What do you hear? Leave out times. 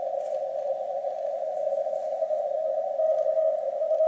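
Icom IC-7300 receiving CW on the 15 m band: receiver noise hissing through the narrow CW filter.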